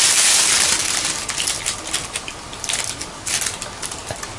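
Thin plastic vaporizer balloon bag crinkling as it is handled and set down, loud at first and fading within about a second, then only a few faint scattered crinkles and clicks.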